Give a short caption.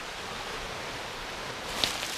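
Steady rush of a river flowing over shallow riffles.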